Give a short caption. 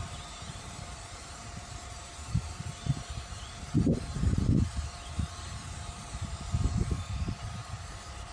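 Aerosol can of tyre shine hissing in a long, steady spray onto a wet alloy wheel and tyre. A few low thumps come through.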